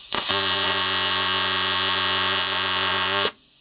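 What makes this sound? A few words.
welder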